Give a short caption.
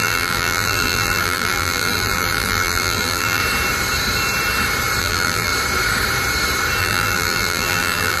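Ortur Laser Master 3 diode laser engraver running an engraving job: a steady mechanical whir of its fans and motors as the laser head works across the card.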